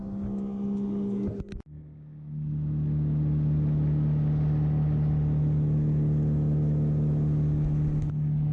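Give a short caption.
Boat motor running at a steady speed with a steady droning pitch, in a few spliced clips with abrupt cuts between them.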